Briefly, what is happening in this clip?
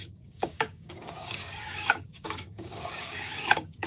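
Table saw running steadily while ripping a thin strip from a board.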